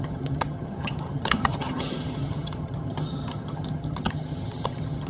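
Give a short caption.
Scattered small clicks and taps of plastic packaging being handled as the fastenings holding a doll to her box backing are worked loose, with a faint steady hum underneath.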